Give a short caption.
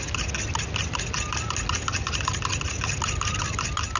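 A metal utensil scraping rapidly and steadily against a metal cooking pot, which rings under the strokes.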